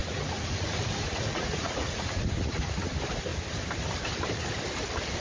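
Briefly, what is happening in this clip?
Heavy, wind-driven rain from a severe thunderstorm downdraft pouring onto the roof, yard and street: a steady rush of rain and gusting wind with scattered sharp taps of drops.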